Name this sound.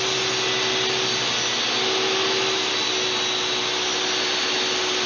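table saw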